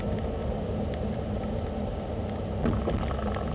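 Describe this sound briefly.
Steady low rumble of a car on the road, engine and tyre noise heard from inside the cabin, with a few short runs of ticking.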